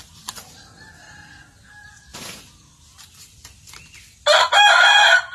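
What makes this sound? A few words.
rooster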